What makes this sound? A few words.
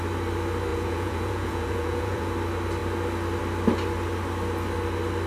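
machine hum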